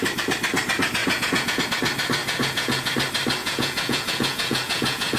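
Antique horizontal steam mill engine from about 1890 running on steam that has just been turned on. It gives an even, rhythmic chuff of about six strokes a second over a steady hiss of steam.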